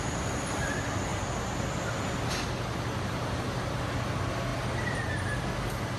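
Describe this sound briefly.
Industrial bakery production-line machinery running: conveyors and motors giving a steady, loud mechanical noise with a low hum and a thin high whine. The noise changes abruptly a few times, louder and brighter for the last stretch.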